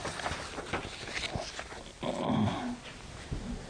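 Sheets of paper rustling and being shuffled on a desk. About halfway through comes a brief, louder vocal sound from a man, not words.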